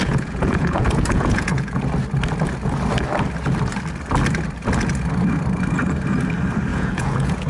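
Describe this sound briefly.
Mountain bike ridden over dirt and rocky singletrack, heard from an on-board camera: a steady low rumble of wind and tyres, with frequent sharp rattles and knocks as the bike goes over bumps and rocks.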